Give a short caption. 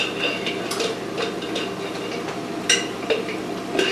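A spatula scraping out a jar of Alfredo sauce and knocking against the jar and skillet, with scattered clinks.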